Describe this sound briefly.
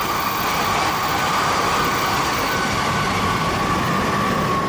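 Shinkansen bullet trains running slowly through a station, with a steady rumble of wheels on rails and motor noise.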